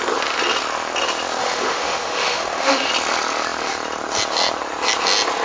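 Steady drone of off-road vehicle engines, quad bikes and trail motorbikes, growing a little louder near the end, with a few brief hissing bursts a little past the middle.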